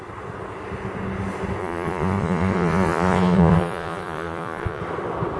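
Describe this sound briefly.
A motor vehicle passing on a highway.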